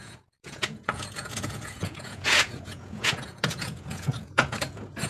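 A socket wrench working on the steel wheel's lug nuts: irregular metal clicks and scrapes, with one louder rasp about two and a half seconds in.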